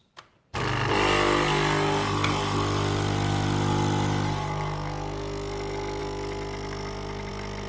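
Nespresso Citiz coffee machine's vibratory pump buzzing as it forces hot water through the capsule to brew an espresso. The buzz starts abruptly about three-quarters of a second in, holds steady, and turns softer from about halfway.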